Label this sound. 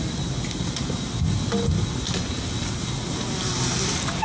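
animal call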